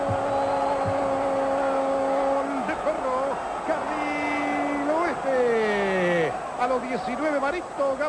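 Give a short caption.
A football TV commentator's long held goal cry.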